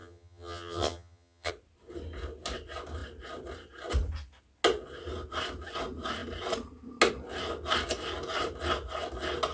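Steel card scraper being burnished in a vise: the smooth shank of an old drill bit rubbed along its edge in short, irregular strokes, steel scraping on steel to turn over the hooked cutting edge. Faint, with a few sharper clicks among the strokes.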